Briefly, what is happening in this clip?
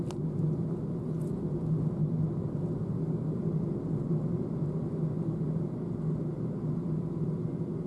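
Cabin noise of a moving car.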